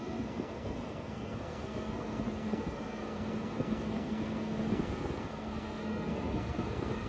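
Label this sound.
truck engine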